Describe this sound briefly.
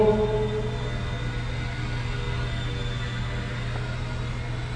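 Small electric RC plane's motor and propeller whining.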